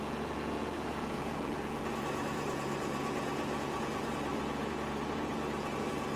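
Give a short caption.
Kubota B2601 compact tractor's diesel engine running steadily, driving a Woodland Mills WG24 PTO stump grinder as its cutting wheel grinds into a stump.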